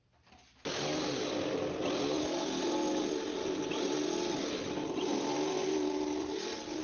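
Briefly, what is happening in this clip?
Electric drill running as it bores holes through the rusted sheet-steel floor of a Vespa scooter chassis; its motor whine shifts slightly as the bit bites.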